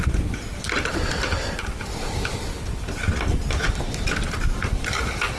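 Scattered faint clicks and knocks from hands handling a small plastic project box and the wiring inside it.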